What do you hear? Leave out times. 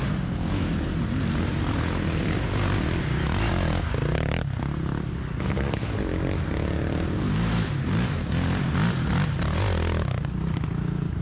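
Racing ATV quad engines under hard throttle as the quads ride by close.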